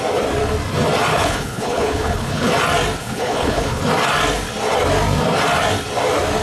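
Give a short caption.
Fingernails scratching in circles on the lid of a corrugated cardboard pizza box, a dry rasping scrape repeated in a steady rhythm of strokes that swell and fade with each circle.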